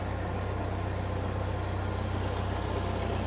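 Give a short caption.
A Jeep Wrangler's engine idling steadily with a low hum as the Jeep rolls slowly backward.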